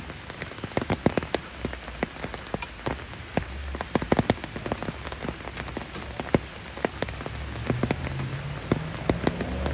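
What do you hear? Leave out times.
Steady rain falling, with frequent sharp taps of individual drops landing.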